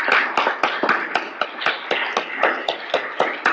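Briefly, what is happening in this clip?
Audience applauding, with a few sharp, close claps at a steady pace standing out over the rest.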